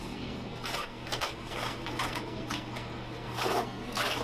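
Gloved hand working wet cleaning wipes through cat-waste sludge in a bathtub, making a series of short, irregular wet rustles and scrapes. A steady low machine hum runs underneath.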